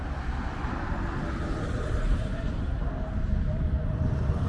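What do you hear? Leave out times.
Road traffic.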